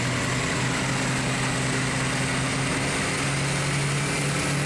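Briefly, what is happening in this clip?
Diesel engines of a V200 diesel-hydraulic locomotive, Maybach V12s, running hard with the locomotive standing still.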